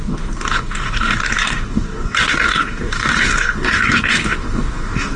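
A person gulping beer from a can, a steady run of swallows with the beer sloshing in the can.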